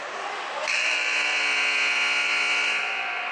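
Ice rink scoreboard buzzer sounding once, a steady harsh buzz lasting about two seconds that starts just over half a second in and cuts off abruptly.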